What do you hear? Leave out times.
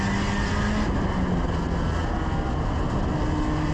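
Small 1-litre stock car engine heard from inside the stripped race car's cabin, running hard under load.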